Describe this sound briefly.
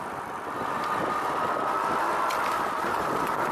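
Riding noise of a Rad Power Bikes RadRover fat-tyre eBike on a paved path, heard from a camera mounted on the bike: a steady rush of tyres and wind.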